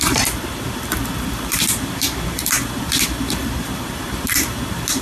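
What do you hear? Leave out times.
Light, irregular taps and clicks of a cat's paws and claws on a cardboard box as it pats and nudges a cucumber across the box top.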